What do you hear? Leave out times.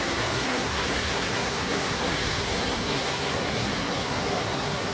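Large tiered waterfall in heavy flow, white water pouring over rock ledges: a steady, even rush of falling water.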